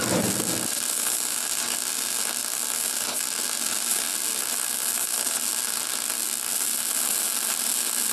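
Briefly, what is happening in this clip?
Gas-shielded MIG welder arc running, a continuous crackling hiss as a weld bead is laid on a steel plate.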